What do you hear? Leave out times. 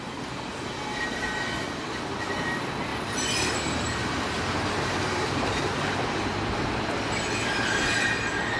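Passenger train rolling slowly across a steel truss bridge, its wheels squealing now and then in high-pitched bursts over a steady rumble.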